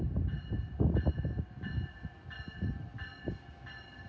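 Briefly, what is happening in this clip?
Amtrak ACS-64 electric locomotive arriving at a station platform.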